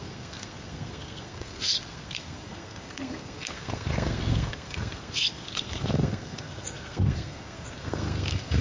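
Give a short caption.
Eurasian tree sparrows at a plastic tube feeder: a few short high chirps and scattered sharp clicks of beaks tapping the feeder.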